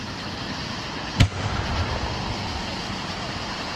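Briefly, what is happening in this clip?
Aerial firework shells bursting.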